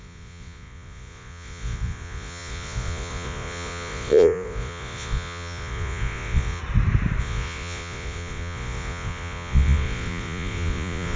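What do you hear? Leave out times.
Wind buffeting the microphone in irregular low rumbling gusts.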